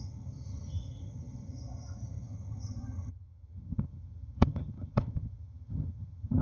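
Crickets chirping faintly in the first half. Then comes a handful of sharp knocks and low thumps from the metal skewers of chicken over the charcoal being handled, the loudest near the end.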